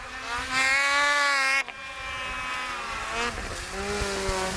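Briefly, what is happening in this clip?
Snowmobile engines revving as the sleds ride across the snow, the pitch climbing and falling several times.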